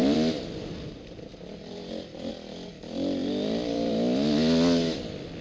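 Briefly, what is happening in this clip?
Honda motocross bike's engine revving hard and backing off again and again as it is raced over a rough ploughed dirt track.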